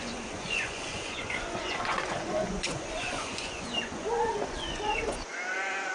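A single long, wavering bleat from livestock near the end. Before it are faint scattered short calls and two sharp knocks, about one and a half and two and a half seconds in.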